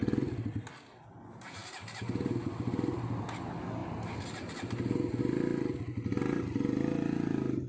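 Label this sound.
motorcycle engine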